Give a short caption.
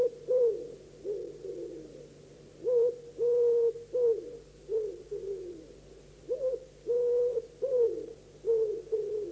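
Owl hooting: short hoots in phrases of about three.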